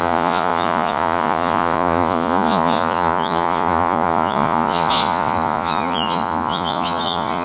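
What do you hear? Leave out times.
Rainbow lorikeets calling from a flowering bottlebrush: many short, shrill screeches and chatters, coming in quick clusters throughout.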